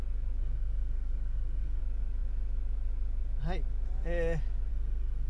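Camper van's engine idling while the van stands stopped, a steady low hum heard inside the cab. A man's voice sounds briefly about three and a half seconds in and again near the end.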